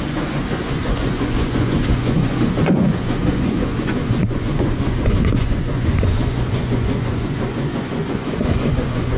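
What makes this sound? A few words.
car hood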